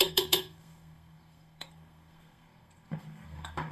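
A small metal spoon clinking about five times in quick succession against a jar or the pot rim while spice is measured into a clay cooking pot, then a single light tap and some softer handling noise near the end.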